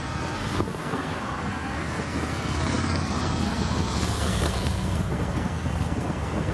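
Liebherr mobile crane's diesel engine running steadily while it holds a concrete bridge beam, a low rumble with wind buffeting the microphone, growing a little louder about halfway through.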